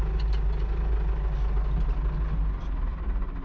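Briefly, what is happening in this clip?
Valmet tractor's engine running steadily.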